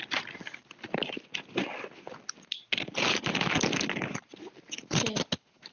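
Medicine packets and other bag contents handled close to the microphone: irregular crinkling, scraping and small knocks, with the busiest stretch a little past halfway.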